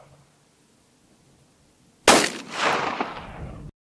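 A single sharp pistol shot from a Ruger Mark II firing .22 LR CCI Stinger, about two seconds in, followed by a trailing echo that cuts off suddenly about a second and a half later.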